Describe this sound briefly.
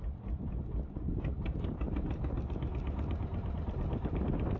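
A wooden fishing boat's engine running steadily, with waves splashing against the hull.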